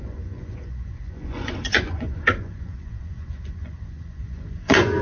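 Metal tool clinks from a crow's-foot wrench on a power steering line nut: two light clicks about half a second apart, then a much louder metallic clank with a short ring near the end as the wrench suddenly gives under force.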